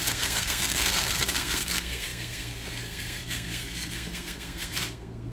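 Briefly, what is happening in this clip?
Clear plastic shrink wrap from a vinyl record, crinkled and crumpled by hand right up at the microphone.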